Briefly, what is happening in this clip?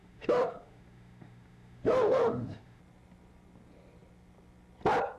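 Soft-coated wheaten terrier puppy barking.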